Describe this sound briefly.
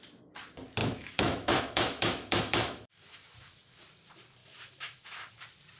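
Hammer striking the wooden formwork of a concrete countertop.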